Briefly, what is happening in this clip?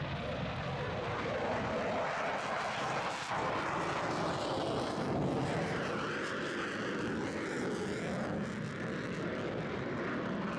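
Military jet aircraft flying past.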